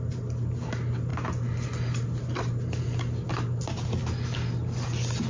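Light, scattered clicks and taps of stiff chromium trading cards being handled and flipped through by hand, over a steady low hum.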